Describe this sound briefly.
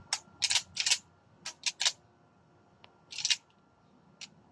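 Pump-action shotgun being handled and its action worked by hand.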